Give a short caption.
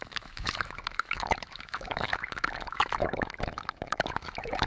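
Rough, storm-driven sea water sloshing and gurgling around a camera held at the surface.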